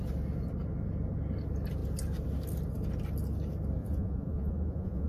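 Steady low rumble inside a car cabin from the car idling, with small clicks and rustles of a paper food box being handled and someone chewing. The rumble cuts off abruptly near the end.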